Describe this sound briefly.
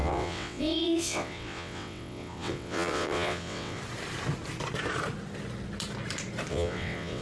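A child's voice talking softly in two stretches, with scattered clicks and knocks from plastic thread cones and the cardboard box being handled.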